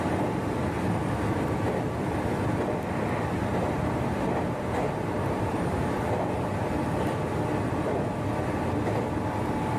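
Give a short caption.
Meitetsu 1200-series electric train running at speed, heard from inside the front car. There is a steady rumble of wheels on the rails, an occasional click as the wheels cross rail joints, and a faint steady whine.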